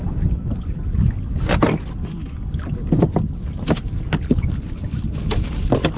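Wind rumbling steadily on the microphone, with a scatter of knocks and clatter from things being handled in the fishing boat.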